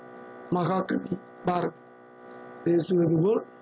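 Steady electrical mains hum, a buzz with many evenly spaced overtones, running under a voice speaking three short phrases.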